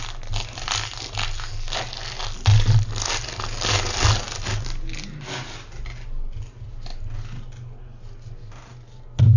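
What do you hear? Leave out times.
A 2022 Topps Series 2 jumbo baseball-card pack's wrapper being torn open and crinkled by hand.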